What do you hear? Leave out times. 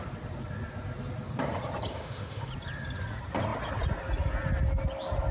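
Outdoor ambience.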